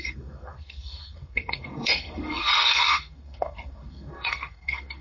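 Small metal parts clinking and scraping as a flat steel ring and small pins are fitted by hand into a metal housing: a sharp clink about two seconds in, then a short scrape, with lighter clicks afterwards.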